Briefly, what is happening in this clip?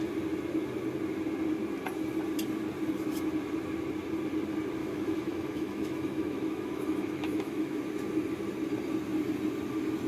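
Steady low drone of street traffic, with a few faint clinks of a metal spoon against a glass as tea is stirred.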